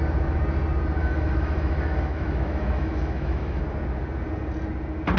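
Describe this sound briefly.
Steady low drone of a boat engine running.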